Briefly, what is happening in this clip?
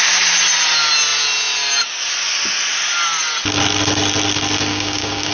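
An angle grinder cutting steel plate, in short edited passes, its motor pitch dropping briefly under load.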